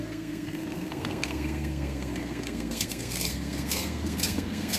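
A car driving across a level crossing with its engine running low, and a run of sharp clicks and knocks from about three seconds in as it rolls over the rails.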